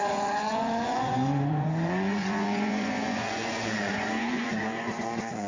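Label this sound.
rally car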